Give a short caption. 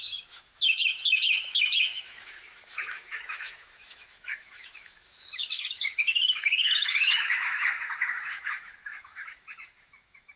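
Birds chirping and calling, many short notes and quick whistled sweeps coming in bursts with short pauses between them.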